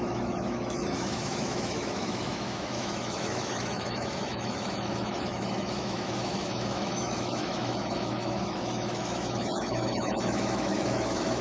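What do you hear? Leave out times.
Kivertron LA-60T automatic parts washer running with its door latched shut: a steady hum from its pump and motor under an even rushing noise of water spraying inside the cabinet.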